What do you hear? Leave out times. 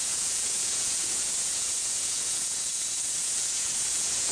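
Meat sizzling loudly in hot oil in a steel frying pan, a steady high hiss as it fries.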